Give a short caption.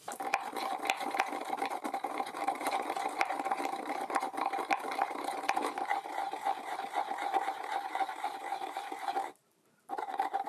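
Food sizzling on high heat. First come faint scattered crackles and small clicks.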